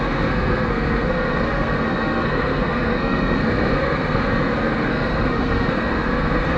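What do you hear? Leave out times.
Steady engine, tyre and wind noise from a vehicle riding along in traffic.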